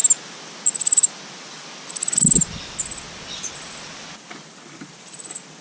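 Superb fairy-wren giving short, very high, downward-sliding trilled calls, about five in six seconds. A dull thump about two and a half seconds in is the loudest sound.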